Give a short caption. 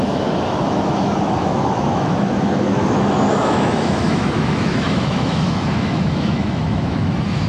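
A Boeing 737's twin turbofan engines running loud at high power as the airliner rolls along the runway.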